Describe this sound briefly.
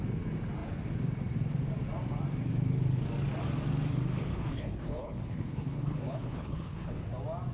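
Motorcycle riding slowly through congested city traffic: a steady low engine hum and surrounding traffic noise, with snatches of indistinct voices throughout.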